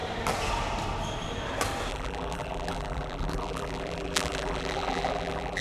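Badminton rackets striking a shuttlecock in a rally: about four sharp cracks, roughly a second and a half apart, echoing in a large hall, with brief squeaks of court shoes near the end.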